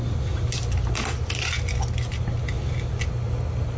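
Clear transfer film being peeled by hand off a vinyl wheel decal: faint crinkling with a few light clicks, loudest about a second in, over a steady low hum.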